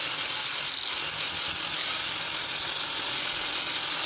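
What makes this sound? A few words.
angle grinder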